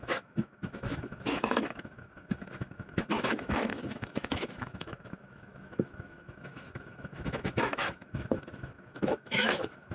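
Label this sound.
knife chopping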